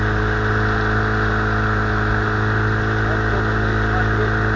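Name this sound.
outboard motor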